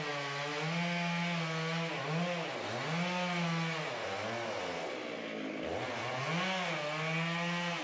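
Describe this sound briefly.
Two-stroke chainsaw cutting into a thick wooden slab, running at high revs through long cuts. Its pitch drops sharply and climbs back again about a dozen times as the throttle is let off and opened up again.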